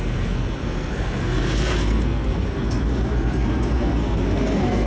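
Outdoor street noise: a steady low rumble of traffic while walking on a paved sidewalk, swelling briefly about two seconds in.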